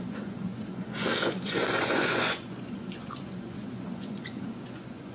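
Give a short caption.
A person slurping instant ramen noodles off chopsticks.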